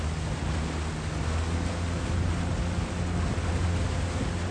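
Motorboat engine running steadily at speed, a constant low hum under the rush of wind and water.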